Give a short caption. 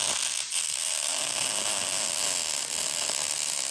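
Electric arc welding on the steel deck of a brush hog.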